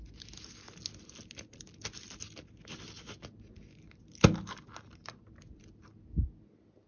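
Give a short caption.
Plastic slime tub being opened.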